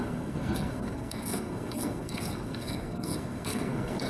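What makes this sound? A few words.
plate scraping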